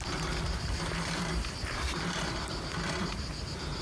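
Insects chirring in a steady high-pitched drone, with soft rustles about once a second.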